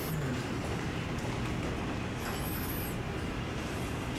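Steady rumbling background noise of a large function room: a dense, even hiss and low rumble with no clear voices.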